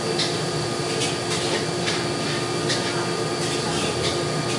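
Steady mechanical room hum with several fixed tones, with about nine faint, short clicks scattered through it as a small child eats watermelon pieces from a bowl.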